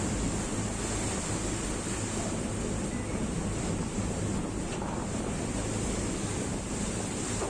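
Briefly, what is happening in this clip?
Heavy storm seas breaking over and sluicing across a tugboat's low afterdeck, with strong wind buffeting the microphone. A steady low drone runs beneath the rush of water.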